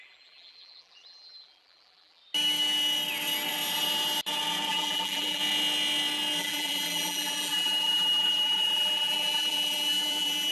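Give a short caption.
CNC router spindle running and milling a circular groove into a wooden board: a steady whine over the rasp of the cutting.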